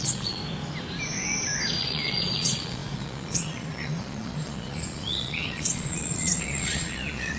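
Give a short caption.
Small songbirds calling and chirping.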